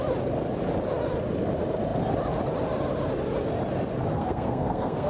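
Steady rumbling wind and road noise from riding a moving motorcycle, with the wind rushing over the microphone.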